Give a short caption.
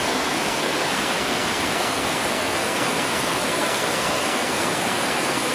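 Flood-swollen river rushing over rocks in rapids: steady, unbroken white-water noise.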